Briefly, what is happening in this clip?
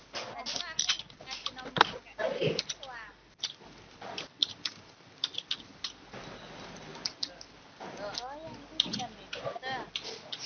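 Irregular clicking of computer keyboard typing, coming through a video-conference line, with faint indistinct voices in between.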